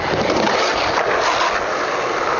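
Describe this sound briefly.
Skateboard wheels rolling on concrete, broken by sharp clacks of the board popping and landing.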